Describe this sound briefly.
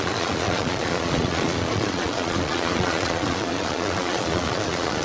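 Steady rain falling, an even hiss.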